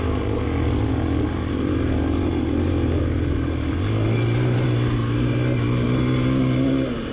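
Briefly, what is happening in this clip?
Motorcycle engine running while riding, its pitch climbing and dropping back several times as it accelerates and changes gear.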